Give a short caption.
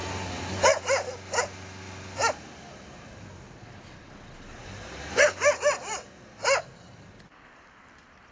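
Stray dogs barking in two short volleys.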